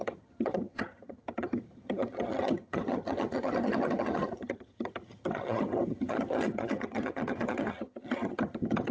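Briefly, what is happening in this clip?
A plastic-coated wire being pushed and worked up and down in a fridge-freezer's defrost drain hole, rubbing and scraping against the plastic in quick, irregular strokes with a rasping, squeaky tone.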